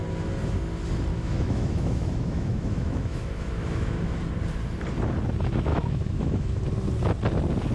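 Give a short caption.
Small boat's motor running under way.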